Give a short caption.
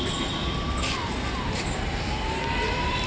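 A siren wailing.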